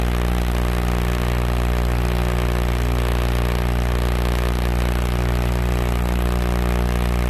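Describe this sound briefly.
Steady low hum with many overtones, unchanging throughout.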